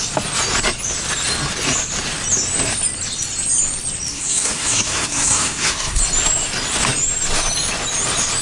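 Small birds chirping repeatedly in short, thin, high calls over steady outdoor background noise, with a couple of light knocks a little past the middle.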